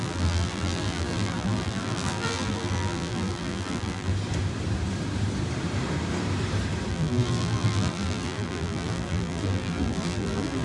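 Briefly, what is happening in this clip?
Norfolk Southern coal hopper cars rolling past with a steady low rumble of steel wheels on rail.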